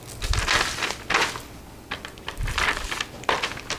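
Crinkling and rustling from gloved hands sprinkling ground black pepper over raw meat, in two bursts about two seconds apart.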